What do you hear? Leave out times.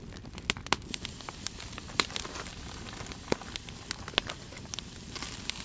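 Steaks sizzling on a grill grate over a wood campfire, with the fire crackling in many sharp pops and snaps.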